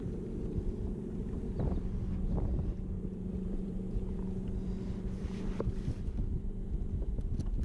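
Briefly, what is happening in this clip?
Wind buffeting the action-camera microphone over open water.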